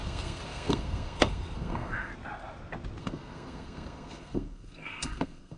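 Pickup truck door being opened and someone climbing into the cab: two sharp clicks of the handle and latch about half a second in, then shuffling and rustling over a low rumble.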